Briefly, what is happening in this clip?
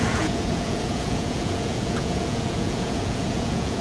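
Steady drone of workshop machinery carrying a few constant hum tones, with a faint click now and then.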